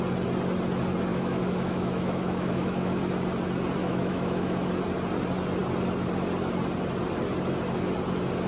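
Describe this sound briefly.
A machine motor running steadily: a constant hum held at one pitch over an even rush of air, unchanging throughout.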